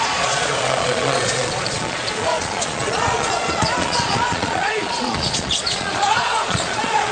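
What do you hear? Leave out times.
A basketball dribbling on a hardwood court over steady arena crowd noise during live play.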